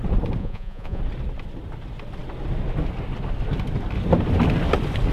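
Cabin rumble of a 2011 Jeep Patriot driving slowly over rough, muddy ground, with the body and suspension jolting. A couple of sharp knocks come about four and four and a half seconds in.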